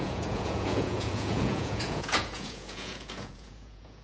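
Steady rumble of a moving railway carriage, with one sharp knock about two seconds in. The rumble then fades away over the last two seconds.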